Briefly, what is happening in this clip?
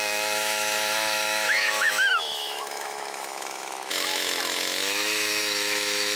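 Small engine of a portable fire pump running steadily, driving water out to a hose.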